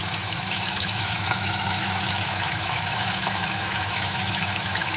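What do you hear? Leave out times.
Hot oil bubbling and sizzling in a pot as food deep-fries, a steady crackling hiss.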